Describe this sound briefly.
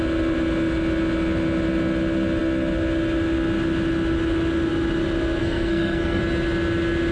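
2007 Yamaha R6's inline-four engine running hard on track.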